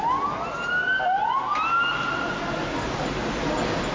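A siren wailing over the hum of a town square: two rising wails, each climbing and then levelling off, the second starting about a second after the first.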